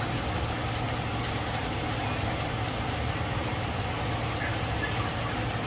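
Steady low hum and background rumble, with a few faint, light clicks over it.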